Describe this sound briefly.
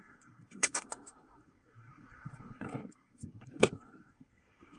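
Tape and paper towels being handled on a tabletop: irregular sharp clicks and crinkles with soft rustling in between.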